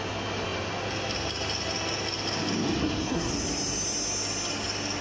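Soundtrack of an indoor projection-mapping show playing over the room's speakers: a steady rushing, rumbling noise over a low hum, swelling about three seconds in.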